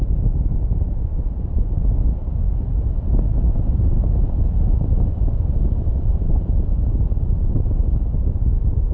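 Wind rushing over the microphone of a handheld camera during a paraglider flight: a loud, steady, gusting rumble with no distinct events.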